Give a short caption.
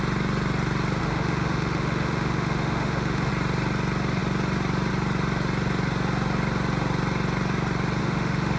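A small engine running steadily at an even speed, a constant hum with no change in pitch or level.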